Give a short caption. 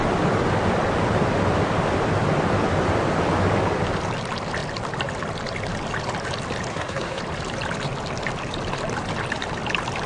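Water of the Kumečiai waterfall falling into its round stone well as a dense, steady rush.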